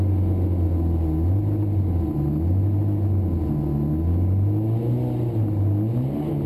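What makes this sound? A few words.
car engine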